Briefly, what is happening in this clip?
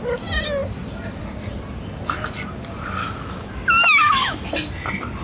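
Kitten meowing for food, a string of separate high calls that mostly fall in pitch.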